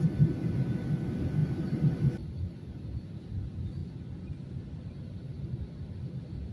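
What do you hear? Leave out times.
Airliner cabin noise: a loud, steady rumble of the aircraft in flight.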